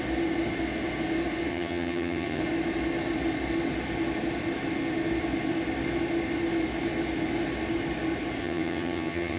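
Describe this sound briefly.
Dog grooming blow dryer blowing steadily: a constant rush of air with a low hum and a thin high whine from its motor.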